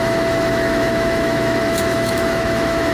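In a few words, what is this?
room tone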